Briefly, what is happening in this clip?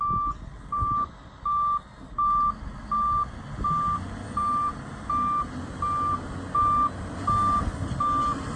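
Volvo A35F articulated dump truck backing up.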